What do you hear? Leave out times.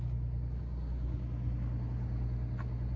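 Detroit Diesel two-stroke diesel bus engine idling with a steady, low rumble.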